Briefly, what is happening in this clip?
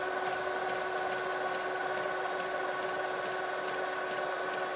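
1957 CVA toolroom lathe running under power from its 4 HP three-phase motor on a VFD: a steady mechanical whine with several held tones, and a regular clunking from the drive belt, which is coming apart at its join.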